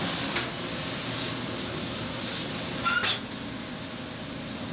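Steam iron hissing in several short bursts over the steady running of garment-workshop machinery such as sewing machines.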